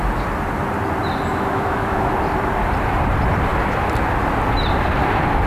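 Steady low rumble of distant engine noise, swelling slightly near the end, with a couple of faint high chirps.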